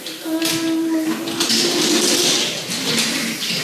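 A young child's voice making a long, drawn-out wordless sound, held on one pitch for about two seconds. Scuffing and rustling follow in the second half.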